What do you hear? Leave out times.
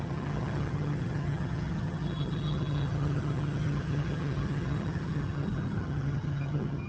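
Riding on a motor scooter in dense scooter traffic.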